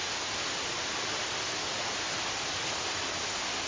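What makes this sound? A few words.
ambient noise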